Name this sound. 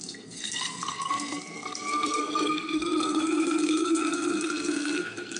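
liquid pouring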